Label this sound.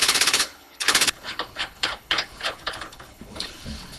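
impact wrench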